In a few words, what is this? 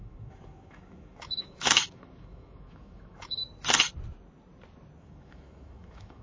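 camera shutter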